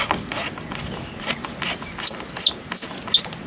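A bird calling, a quick series of short, high chirps, each dropping in pitch, starting about halfway through and coming about three to four a second.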